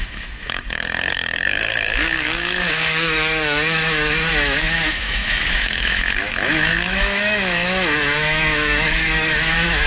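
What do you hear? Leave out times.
Dirt bike engine running hard along a motocross track.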